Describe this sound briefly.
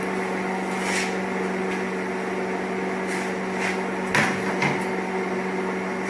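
Occasional sharp metal clanks as steel tube pieces and C-clamps are handled on a steel welding table, over a steady machine hum.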